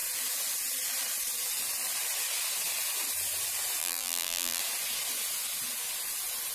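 Pumpkin shoots, potato and jackfruit seeds frying in hot oil in a karahi while being stirred with a spatula: a loud, steady sizzling hiss.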